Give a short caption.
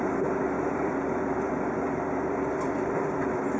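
Orion V transit bus heard from inside the cabin: steady engine and drivetrain hum while riding.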